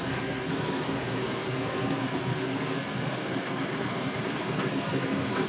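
Kitchen range hood fan running with a steady noisy hum, over onion sizzling as it goes into hot bacon fat in a pan.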